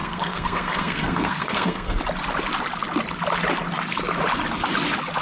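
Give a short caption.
Water splashing and sloshing in irregular bursts as a hooked fish thrashes at the surface on a pole rod's line.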